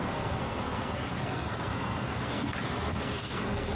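Car engine idling, heard from inside the cabin as a steady low hum, with a few light clicks and a short hiss partway through.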